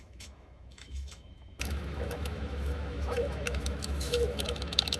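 Hands handling small objects at a counter: a run of small clicks and taps with crinkly rustling, over a steady low hum. The first two seconds are quiet room tone with a few faint clicks before the handling starts abruptly.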